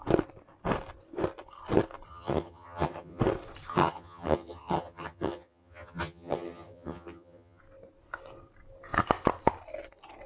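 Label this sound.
chewing ice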